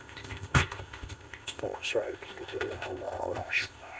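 Computer keyboard and mouse clicking in scattered, light taps, with one sharper click about a second in. A faint low voice murmurs through the second half.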